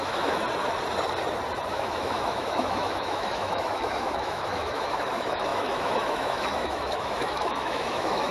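Steady rush of river current running fast over rocks in a riffle.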